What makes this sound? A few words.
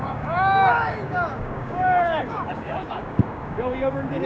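shouting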